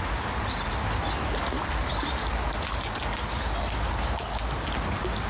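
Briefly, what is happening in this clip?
Steady rain falling on the pond and nearby gear, with many sharp drop ticks.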